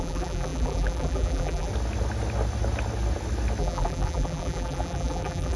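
Coconut-milk stew boiling in a metal pot: a faint, steady fine crackle and patter of small bubbles breaking at the surface, over a low steady hum.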